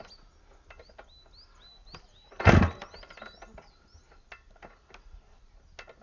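The kickstart of a 1981 KTM 495 single-cylinder two-stroke kicked once about two and a half seconds in: a short, loud burst as the engine is spun over and does not catch. It is the bike's first start after a full rebuild, with the fuel still being pumped up to the motor. Birds chirp faintly between kicks.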